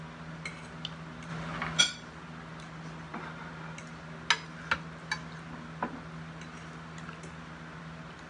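A metal fork clinking and scraping against a ceramic dinner plate as chicken is cut and picked up. There are a handful of separate clinks, the loudest about two seconds in and a quick cluster around the middle, over a steady low hum.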